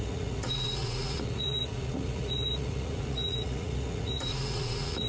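Hospital heart monitor beeping a short high tone a little more than once a second over a steady low machine hum. Twice a click sets off a short hiss.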